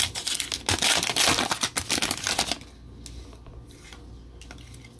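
Wrapper of a trading-card pack being torn open and crinkled by hand: a quick run of crackling rips, loudest about a second in, stopping after about three seconds. Then only faint soft rustles as the cards are handled.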